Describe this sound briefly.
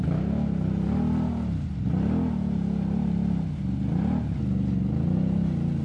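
Can-Am Outlander ATV engine revving up and down again and again while the quad is bogged in a deep mud rut.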